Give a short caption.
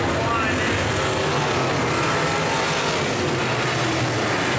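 A pack of IMCA Modified dirt-track race cars' V8 engines running together at racing speed, with their pitch rising and falling as the cars pass and accelerate.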